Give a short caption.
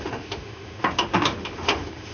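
Metal clanks and rattles from a lever being worked on a straw reaper.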